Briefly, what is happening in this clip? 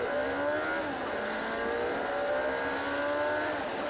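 A city bus heard from inside, its engine and drivetrain whining in pitch.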